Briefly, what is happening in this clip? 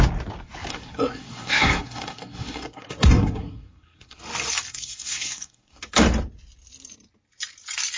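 Keys jangling, rustling and knocks as someone climbs into a 1995 Ford F-150's cab.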